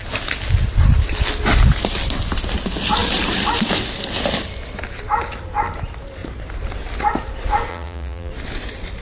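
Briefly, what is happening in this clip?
Hands scooping and pressing loose garden soil around a seedling, with small rustles and clicks and a low rumble of wind on the microphone.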